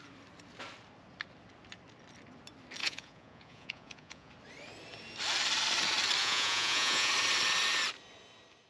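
Cordless drill screwing a tent peg into the ground. A few light clicks and knocks come first, then about halfway through the motor whines up, runs steadily for about three seconds and stops abruptly.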